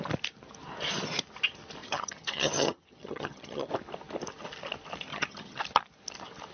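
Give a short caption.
Close-miked eating: chopsticks clicking against the pan, and wide Chinese glass noodles lifted from thick spicy sauce, slurped and chewed with wet mouth sounds.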